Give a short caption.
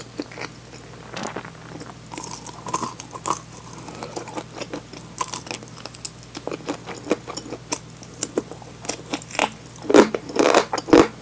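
Close-miked chewing of crispy deep-fried chicken drumstick, the coating crunching between the teeth.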